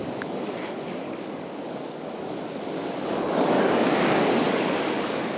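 Ocean surf breaking and washing up the beach, a steady rushing that swells to a louder crash about three and a half seconds in.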